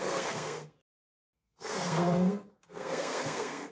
Sound effects > Objects / House appliances
A wooden chair dragged along the ground. You can separate the sounds for a solo movement. * No background noise. * No reverb nor echo. * Clean sound, close range. Recorded with Iphone or Thomann micro t.bone SC 420.